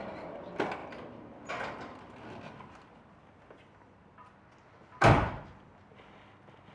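A car door slammed shut once, sharply, about five seconds in: the steel door of a 1966 Pontiac GTO. Two lighter knocks come earlier, at about one and two seconds.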